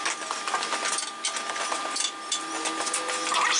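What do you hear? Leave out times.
Irregular metal clicks and clinks from hand work on a metal lathe during levelling, over a steady faint hum.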